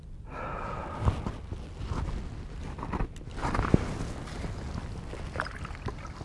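Handling noise of fishing gear and clothing, with a few sharp knocks and crunching steps of cleated boots on snow-covered ice.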